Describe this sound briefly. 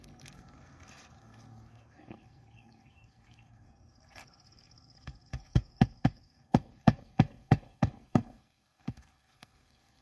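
A hammer striking a flat pry bar to drive it under an asphalt roof shingle and lift it.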